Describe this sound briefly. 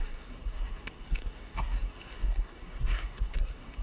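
Muffled rumble and knocks from a body-worn GoPro in its case as the wearer moves on foot down a rocky trail, with a few sharp scuffs of footsteps.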